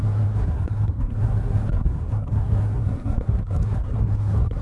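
Open-top Maruti Gypsy safari jeep driving along a paved road, heard from inside the open cab: a steady low engine drone with road noise.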